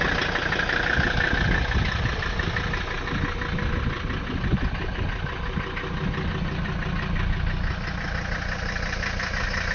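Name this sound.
diesel engine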